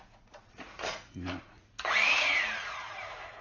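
DeWalt DCS365 7.5-inch cordless mitre saw triggered once without cutting: the motor and blade whine up suddenly, then wind down with a falling pitch over about a second and a half.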